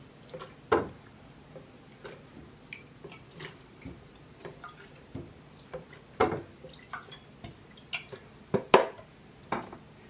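Kitchen tongs lifting boiled red chiles out of a skillet of their cooking water and dropping them into a plastic blender jar: scattered drips, soft wet plops and clicks of the tongs against pan and jar.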